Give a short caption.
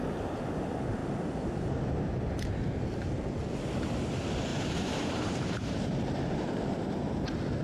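Wind buffeting the microphone over surf washing against a rock ledge: a steady rumbling rush, with a couple of faint clicks.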